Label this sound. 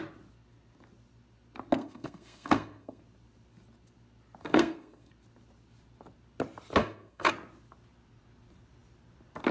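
wooden blocks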